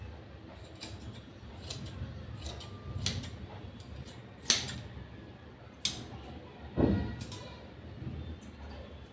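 Scissors cutting cloth: a string of sharp snips and clacks about a second apart, the loudest a little past halfway, with soft rustling of fabric being handled between them.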